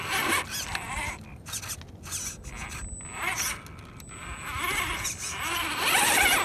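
Axial Wraith RC rock crawler's electric motor and gear train whining as it crawls over rock. The high whine wavers in pitch and swells and fades, loudest near the end.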